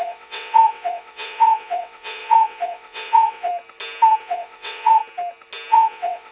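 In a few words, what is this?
clock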